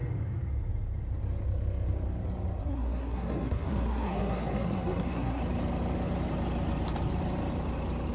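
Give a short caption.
Scania R340 truck's 9-litre five-cylinder diesel idling, heard from inside the cab.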